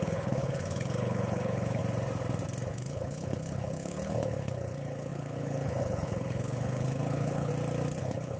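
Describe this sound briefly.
Baja 196cc single-cylinder small engine running through a custom-made exhaust pipe, its speed wavering a little.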